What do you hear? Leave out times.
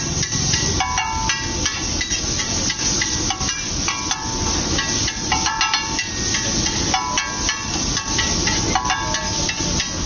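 Flat metal spatula chopping and scraping chopped tomato, onion and chilli on a large hot tawa griddle, with a steady sizzle underneath.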